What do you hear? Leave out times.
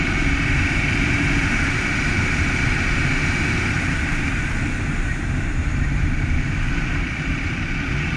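A car driving steadily along a road: continuous engine and tyre noise, the engine pitch shifting only slightly.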